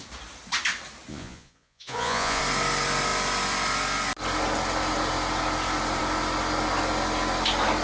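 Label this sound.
air compressor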